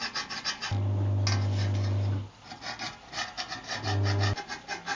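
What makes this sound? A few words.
power tool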